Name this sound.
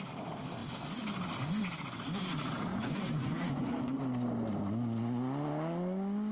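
rally car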